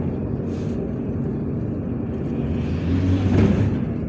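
MAZ 103 city bus running steadily, heard from inside the passenger cabin. A louder swell of rushing noise builds about three seconds in and then fades.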